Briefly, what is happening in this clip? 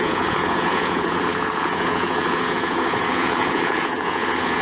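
Bell 206L-4 LongRanger IV helicopter hovering close by, its rotor and turbine engine running loud and steady.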